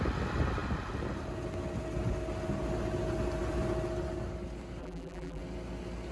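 A tractor-drawn Grimme GT 170 potato harvester at work in the field: a steady low machinery rumble, with a faint steady whine that comes in about one and a half seconds in.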